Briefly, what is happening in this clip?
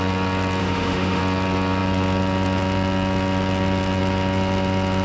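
Model aircraft engine of a Sig Kadet Senior running steadily at a constant throttle in flight, heard close up from on board the airframe. Its pitch and level stay even throughout.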